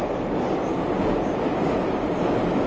Soundscapes > Urban
TRNInt-XY Zoom H4e Subway station atmosphere SoAM Sound of Solid and Gaseous Pt 1 almost only trains
acoustic, announcement, field-recording, metro, station, subway, train, underground